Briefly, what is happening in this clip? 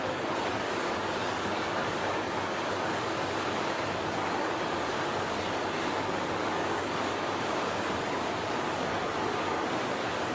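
Steady rush of water and spray with a faint mechanical hum underneath, from a high-speed boat running at speed, unchanging throughout.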